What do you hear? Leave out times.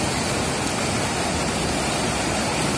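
Fast river rapids.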